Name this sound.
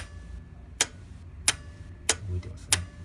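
clicks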